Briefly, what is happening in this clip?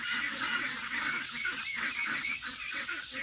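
A chorus of many animals calling.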